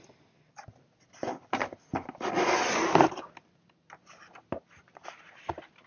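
Paper and cardboard rustling and scraping as hands dig through a cardboard shipping box and pull out paper inserts, with one longer rustle about two and a half seconds in and small clicks and scuffs after it.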